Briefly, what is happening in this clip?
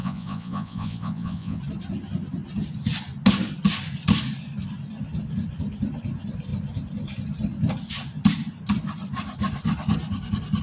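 Eraser rubbing quickly back and forth on drawing paper, a steady scrubbing with a few louder strokes now and then.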